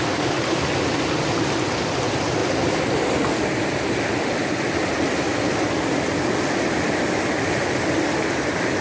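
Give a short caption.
Muddy flash-flood water rushing down a swollen river channel, a steady, loud, unbroken rush.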